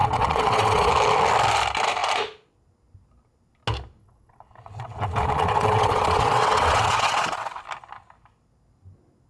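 A toy garbage truck's drive mechanism whirring as it runs across a wooden board. There are two runs of about three seconds each, with a single click between them.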